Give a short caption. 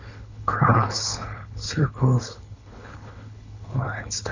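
A man whispering softly in short phrases close to the microphone.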